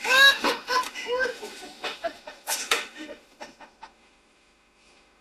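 Laughter, strongest in the first second or so, trailing off into a few short laughs and clicks by about three seconds in, then faint room tone.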